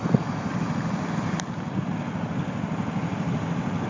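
Bennche 700 Big Horn utility vehicle's liquid-cooled EFI engine idling steadily, with a single light click about one and a half seconds in.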